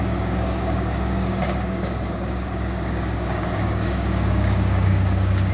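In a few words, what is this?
material handler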